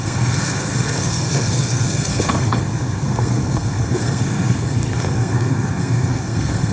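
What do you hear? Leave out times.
Beaten egg sizzling in a hot rectangular tamagoyaki pan over a steady low hum, with a few light spatula clicks.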